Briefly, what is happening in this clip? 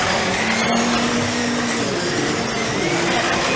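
Several 1/24-scale slot cars' electric motors whining as they lap the track, the pitch repeatedly rising and falling as the cars speed up and slow down.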